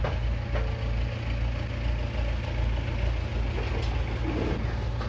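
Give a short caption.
Komatsu PC45 mini excavator's diesel engine running steadily while the boom lifts a slung concrete drain section, with a few sharp knocks here and there.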